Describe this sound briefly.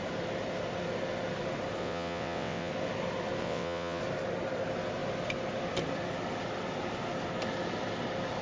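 Steady mechanical hum with a few light, sharp clicks scattered through it as small plastic tablet parts and a plastic pry tool are pressed and handled.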